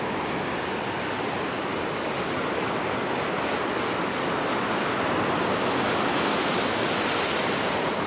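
Ocean surf washing over a sandy beach: a steady rush of breaking waves and foam in the shallows, swelling a little past the middle.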